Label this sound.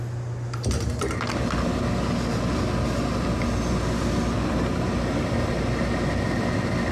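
steam iron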